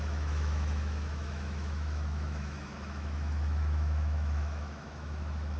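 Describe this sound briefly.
Passenger train standing at the platform: a loud, steady low rumble that swells and dips.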